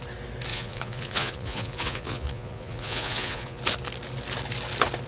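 Plastic shopping bag and cellophane packaging crinkling and rustling in irregular bursts as items are rummaged through, with a few sharper crackles.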